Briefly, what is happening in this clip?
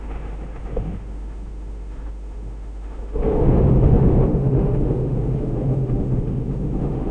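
Aircraft engine noise on an old film soundtrack, over a steady low hum.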